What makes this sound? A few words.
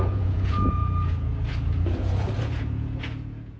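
reversing alarm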